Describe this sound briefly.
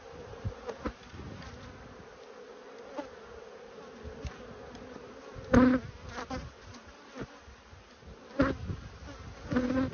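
Honeybees buzzing steadily over an open hive box, with several short knocks and scrapes of a metal hive tool prying the frames apart.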